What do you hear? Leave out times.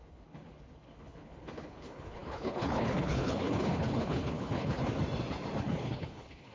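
JR West 115 series electric local train passing close by.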